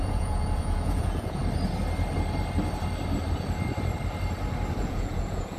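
EMD SD40E diesel locomotive running as it moves slowly away, a steady low rumble with a faint, wavering high whine above it that drifts slowly lower.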